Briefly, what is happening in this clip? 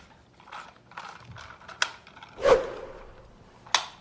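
Sticky lint roller rolled over the carpet of a cat tree perch, crackling in a string of irregular clicks.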